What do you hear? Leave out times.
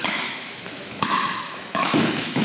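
Pickleball rally.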